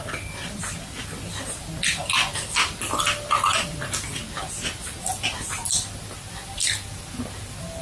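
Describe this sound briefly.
A person chewing a mouthful of soft chicken fajita wrap with the mouth closed.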